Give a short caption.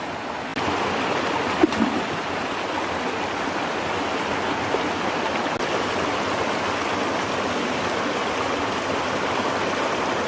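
Rocky forest stream running over stones.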